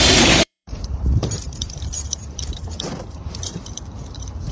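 A bunch of keys jangling on a ring as a key is worked at a car's door lock, with small metallic clicks and scrapes. It is preceded by under a second of loud, steady rushing noise that cuts off abruptly.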